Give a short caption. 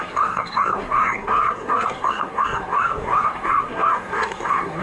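Newborn Pembroke Welsh corgi puppy crying.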